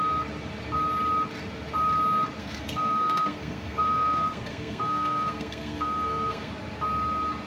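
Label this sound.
backup alarm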